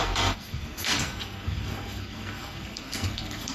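A few sharp metal clinks and knocks as a steel plate is set over an aluminium cooking pot on a gas stove, covering the pulao to steam. Two come close together just after the start, a louder one about a second in, and fainter taps around three seconds.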